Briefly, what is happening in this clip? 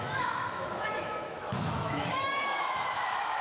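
Volleyball struck during a rally: four or five sharp hits on the ball that echo around the sports hall.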